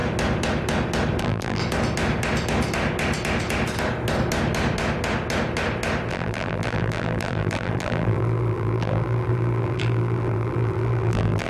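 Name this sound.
power hammer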